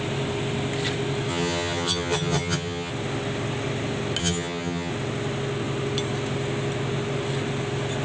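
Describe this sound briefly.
Sharp metallic clinks of steel parts and tools being handled while working on a truck's PTO unit.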